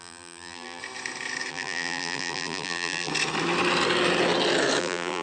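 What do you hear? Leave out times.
Electric motor and 10x6 propeller of a foam RC Nieuport 11 biplane run up on a 3S battery.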